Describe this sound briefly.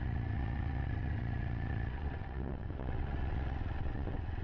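BMW F 800 GS Adventure's parallel-twin engine running steadily under way, mixed with wind rushing over the camera microphone.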